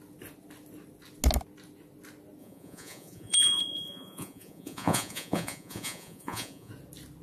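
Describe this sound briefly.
Close-up eating sounds: chewing and a metal spoon clicking and scraping in a takeaway food box.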